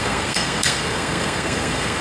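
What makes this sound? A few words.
airbrush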